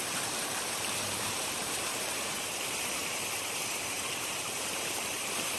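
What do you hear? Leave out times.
Fast, shallow creek water rushing and splashing over rock ledges in a small rapid: a steady, even rush.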